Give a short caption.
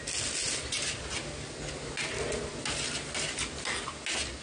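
Metal spoon clinking and scraping against a metal tray while scooping up food: a string of irregular sharp clinks.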